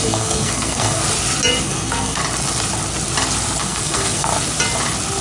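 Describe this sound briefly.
Onion, garlic, chillies and ground spices sizzling in oil in an aluminium pot while a spatula stirs and scrapes them, the spices being fried down.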